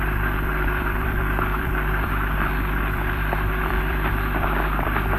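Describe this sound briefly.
Surface noise of a 1932 optical film soundtrack: a steady hiss and low hum with scattered crackles and clicks.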